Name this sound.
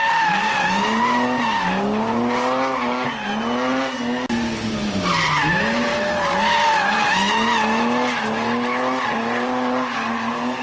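race car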